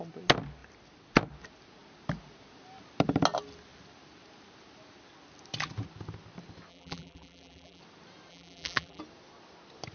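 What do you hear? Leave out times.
A heavy cleaver chopping a snake into chunks on a round wooden chopping board.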